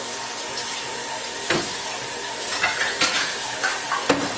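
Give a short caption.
Kitchen tap running into the sink as dishes are washed, with a few knocks of dishes, over the steady hum of a stand mixer kneading bread dough.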